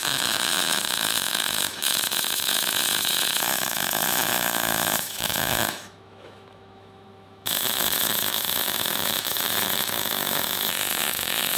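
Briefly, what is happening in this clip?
Wire-feed (MIG) welding arc crackling and hissing as steel is welded.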